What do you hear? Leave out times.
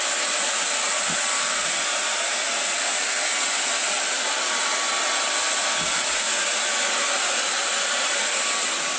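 Handheld hair dryer running steadily, a rush of air with a thin whine, blowing into a wet dog's long coat.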